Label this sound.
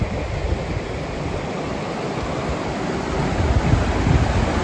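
stream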